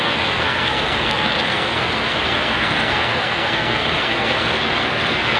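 Chicken stew simmering in a frying pan, its sauce bubbling with a steady, even hiss.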